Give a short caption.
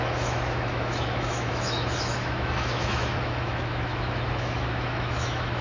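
Low, steady rumble of a double-stack intermodal freight train's last cars rolling away.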